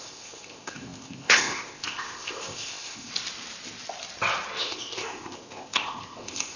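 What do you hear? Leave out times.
Close-up eating sounds: wet chewing, smacking and slurping of gelatinous braised beef hoof and tendon, with sticky tearing as the meat is pulled apart by hand.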